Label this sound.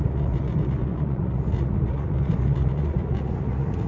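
car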